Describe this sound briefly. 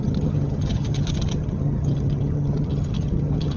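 A boat motor runs steadily, with water splashing against the hull.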